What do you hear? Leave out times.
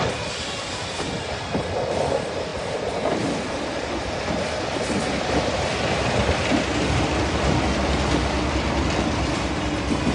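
A train running on the rails, heard from on board: a low rumble with scattered wheel clicks.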